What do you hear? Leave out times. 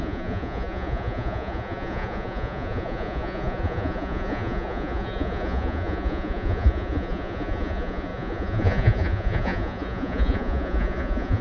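A car driving at road speed, heard from inside the cabin: a steady low rumble of engine and tyre noise.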